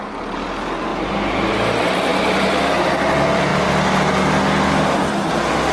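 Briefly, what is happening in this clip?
Bus engine and road noise heard from inside the cabin: a steady engine hum.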